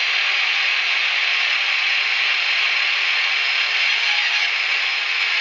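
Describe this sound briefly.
Sound decoder of a Piko V200.1 (BR 221) H0 model locomotive playing its diesel engine sound with both engines running, through the model's small loudspeaker: a steady, tinny mechanical drone with no bass. It is far too loud and the sound is not very good.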